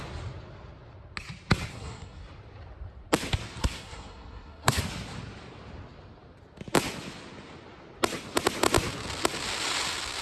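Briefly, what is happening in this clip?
Fireworks display.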